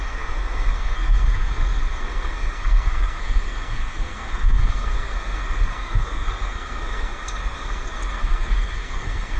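Steady rush of a waterfall and stream running over rock, under a low rumble of camera handling, with a louder bump about four and a half seconds in.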